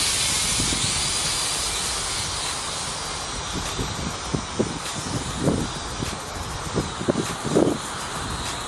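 Small quadcopter drone's propellers buzzing as it flies overhead, a steady hiss with a faint wavering whine. Gusts of wind rumble on the microphone in the second half.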